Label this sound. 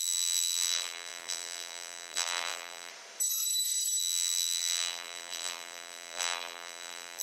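circular saw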